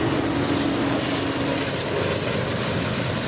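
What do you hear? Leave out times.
A GE ES44DC diesel locomotive's air horn sounds three blasts over the steady rumble of a passing freight train.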